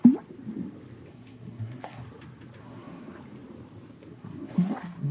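Water slopping and bubbling in the bilges of a gaff-rigged sailing ketch, over a low, steady wash of distant sea. There is a sharp slap of water just after the start, and a gurgling surge near the end.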